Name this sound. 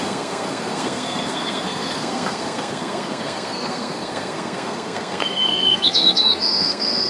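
songbird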